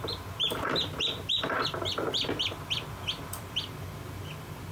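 Newly hatched chick peeping: a quick run of short, high, falling peeps, about four a second, that stops about four seconds in, with a few soft knocks among the first peeps.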